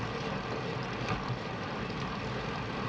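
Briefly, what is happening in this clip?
Steady rushing of wind over the action camera's microphone, mixed with a road bike's tyres rolling on a concrete trail.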